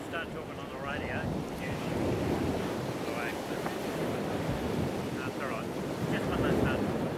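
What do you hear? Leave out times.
Wind blowing on the microphone over the steady sound of surf.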